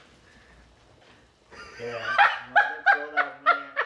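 A person laughing nervously in short, rapid bursts, about four a second, starting about halfway through with a short 'yeah'. The first half is quiet.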